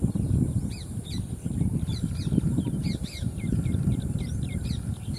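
A bird calling in quick, repeated short high notes from about half a second in, over a steady low rumble.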